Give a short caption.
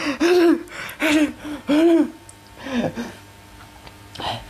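Uncontrolled laughter.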